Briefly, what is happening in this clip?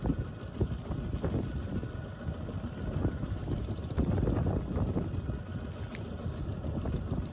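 Two-wheel walking tractor's single-cylinder diesel engine chugging under load as it hauls a trailer of rice sacks through deep mud.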